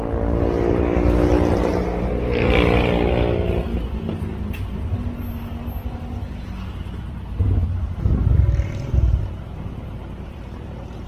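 Motorcycle engine running, its pitch rising a little and then falling away as it fades over the first four seconds. About eight seconds in come a few loud, short, low rumbling bursts.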